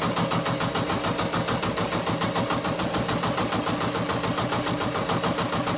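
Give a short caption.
Engine of a motorized outrigger fishing boat running steadily at constant speed, with a fast, even pulsing beat.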